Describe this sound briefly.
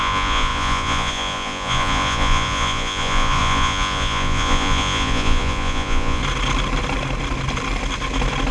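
DN iceboat's steel runners sliding fast over smooth lake ice: a steady low rumble and hiss with a thin, steady whine riding on top.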